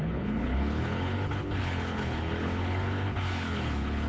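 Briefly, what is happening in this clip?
Swapped 5.3 L Gen V L83 V8 in a Mazda RX2, heard in the cabin: it idles with a steady low rumble.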